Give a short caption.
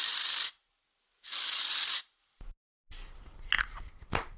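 Aerosol spray can: handling noise and a sharp click.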